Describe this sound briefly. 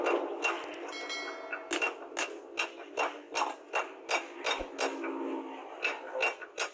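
Small hammer tapping the metal pins in a knife's wooden handle scales against a steel anvil block, setting the pins.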